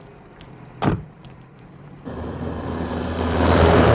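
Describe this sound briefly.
A car driving.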